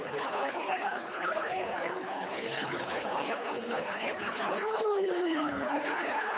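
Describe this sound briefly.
Crowd chatter: many voices talking over one another at a steady level in a large room.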